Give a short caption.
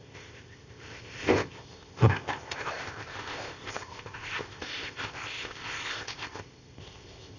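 Die grinder cutting into the cast-iron combustion chamber of a Chrysler 302 cylinder head, deshrouding around the intake valve.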